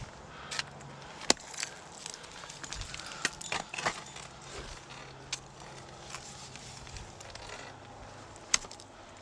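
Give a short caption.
Ice axes and crampons striking ice and crusted snow during an ice climb lead: a string of sharp, irregular picks and kicks, some much louder than others, with climbing gear clinking. A low steady hum runs underneath.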